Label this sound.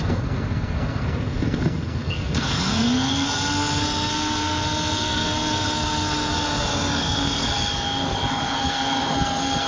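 blender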